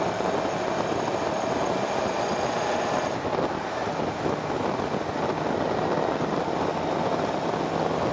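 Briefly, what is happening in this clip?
Motorcycle engine running under way at steady road speed, heard from on board the bike over a constant rush of wind and road noise, with the engine note shifting a few times.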